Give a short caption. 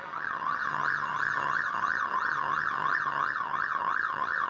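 British police sirens over traffic: first a slow wail rising in pitch.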